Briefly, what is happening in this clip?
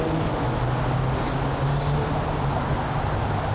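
Distant engine rumbling steadily, its low hum wavering a little in pitch.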